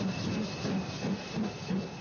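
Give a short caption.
GWR 4-4-0 No. 3717 'City of Truro' working a train.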